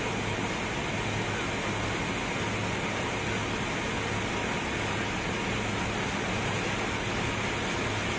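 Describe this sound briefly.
Steady drone of a sand barge's unloading machinery running: a low, slightly pulsing hum over a continuous rushing noise as sand is discharged from the hold.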